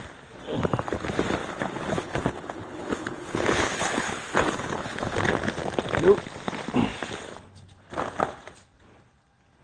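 Sand poured from a paper sack into a large metal cooking pot: a steady, crackly rush of grains with the paper bag crinkling. The pour stops about seven and a half seconds in, followed by a few light scuffs.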